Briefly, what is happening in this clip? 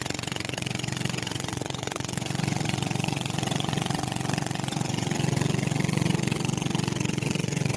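Small engine driving a centrifugal irrigation water pump, running steadily, with the rush of pumped water.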